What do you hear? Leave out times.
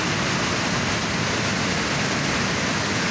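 Ocean surf breaking on a beach: a steady wash of waves, with some wind noise on the microphone.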